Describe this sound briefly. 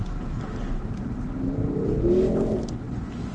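Irregular light metallic clicks and clinks of tools and parts being handled at the front of an LQ4 V8 while the camshaft timing set is fitted.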